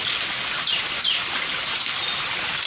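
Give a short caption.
Lengths of split bamboo being handled and knocked together.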